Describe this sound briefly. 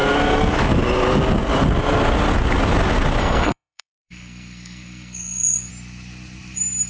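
Motorcycle riding at speed, its engine pitch rising as it accelerates, with wind rushing over the microphone.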